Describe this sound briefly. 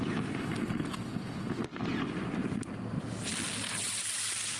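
A small spinning flying firework (a US 'Zip'.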